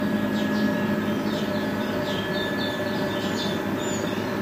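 Small birds chirping in quick, short high notes, repeating throughout over a steady low hum.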